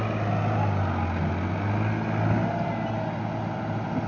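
Diesel engines running steadily: a New Holland tractor pulling a loaded trolley, with a backhoe loader working close by. There is a constant low drone with a faint wavering whine over it.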